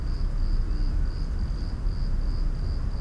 Punto Franco Vecchio, Trieste, Italy - not so quiet night
early september night sounds in old Trieste free port, crickets, bats ...